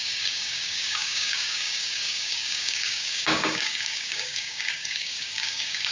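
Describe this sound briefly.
Chopped garlic and cumin seeds frying in oil in a small pan for a tadka.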